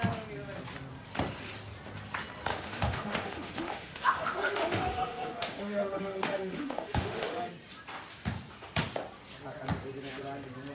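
Irregular thuds of a basketball and feet on a concrete court, mixed with players' shouting voices.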